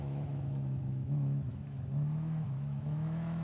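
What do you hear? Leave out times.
Rally cars at full attack on a special stage: small four-cylinder hatchback engines revving hard, the pitch dropping on braking and downshifts and climbing again through the gears. Two cars pass one after the other.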